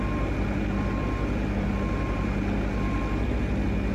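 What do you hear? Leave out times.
2018 Bobcat E42 mini excavator's 43-horsepower diesel engine running steadily as the machine moves.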